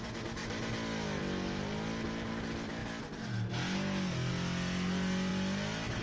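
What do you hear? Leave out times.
Pickup truck engine heard from inside the cab with the window open: it runs steadily.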